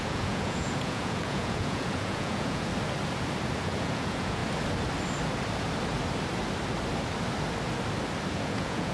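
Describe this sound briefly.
Steady outdoor background hiss with no distinct nearby source, and a few faint, brief high-pitched chirps now and then.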